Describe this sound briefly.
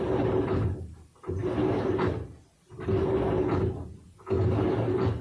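Samsung top-loading washing machine in its wash cycle.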